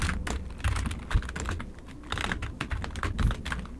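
Typing on a computer keyboard: a quick, uneven run of keystroke clicks as code is entered.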